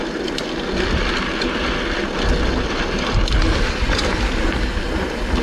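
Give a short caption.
Mountain bike riding fast down a dry dirt singletrack: a steady rush of tyre and wind noise with a deep rumble, and scattered clicks and rattles from the bike.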